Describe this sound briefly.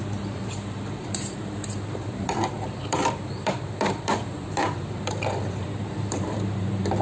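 Metal fork and spoon clicking and scraping against a tray as the last noodles are scooped up, a scattered series of sharp clinks over a steady low hum.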